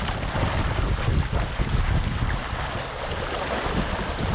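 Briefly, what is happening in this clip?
Wind buffeting the microphone in a steady low rumble over the rush and splash of water along the hull of a Catalina Capri 22 sailboat under sail.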